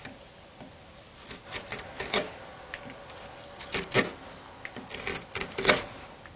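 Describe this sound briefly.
A carving gouge paring walnut in a run of short, sharp cuts.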